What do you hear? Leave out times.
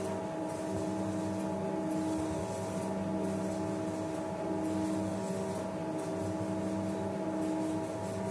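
A machine running steadily in the background.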